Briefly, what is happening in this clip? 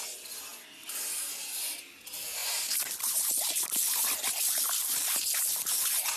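Garden hose spray nozzle jetting water into a Labrador retriever's mouth as it bites at the stream: a loud spattering hiss that breaks off briefly several times.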